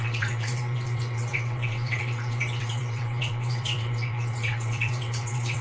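A water fountain trickling softly, with small irregular drips and splashes over a steady low hum.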